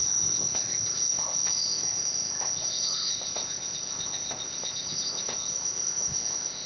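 Forest ambience: a steady, high insect drone runs throughout, with short pulsed insect trills recurring about once a second and a few faint bird chirps.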